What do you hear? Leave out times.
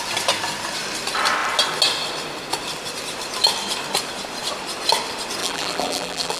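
Kitchen utensils clinking and scraping against a metal mixing bowl and a frying pan as food is stirred and served.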